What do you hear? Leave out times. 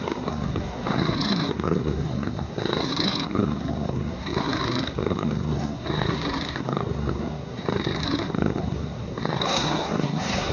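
Domestic cat purring steadily and softly close up.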